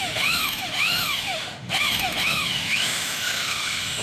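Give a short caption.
Electric hand drill boring out the threaded mirror-mount socket in a Honda Activa scooter's handlebar, drilling the threads out plain. The trigger is pulsed so the motor's whine rises and falls again and again.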